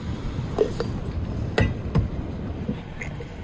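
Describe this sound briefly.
Crockery clinks and knocks as loose dry tea is tipped from a wooden bowl into a porcelain teapot: several separate sharp clinks.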